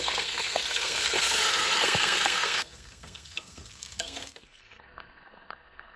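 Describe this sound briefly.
Fish frying in hot oil: scattered pops and crackles over a low sizzle.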